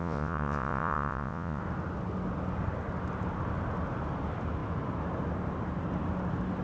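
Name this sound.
engine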